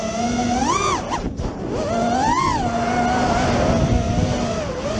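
Racing quadcopter's brushless motors and propellers whining, heard from its onboard camera. The pitch swoops up with throttle punches about a second in and again around two and a half seconds, drops away briefly in between, and settles back to a steady whine over a low rumble of wind noise.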